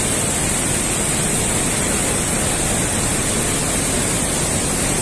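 Waterfalls and river of the Fuentes del Algar, swollen with rainwater: a loud, steady rush of water that cuts off suddenly near the end.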